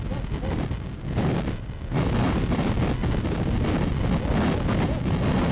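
Strong wind buffeting the microphone of an onboard camera on a sailboat under way, a loud, steady rush that grows louder about two seconds in.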